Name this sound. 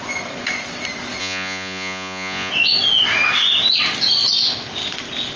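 bird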